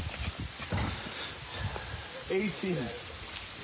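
A person doing burpees on a grass lawn: low thuds of the body going down and up, with one sharp thump about a second in.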